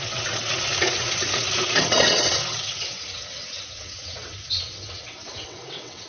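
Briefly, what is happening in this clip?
Hot oil sizzling in a pan on the stove.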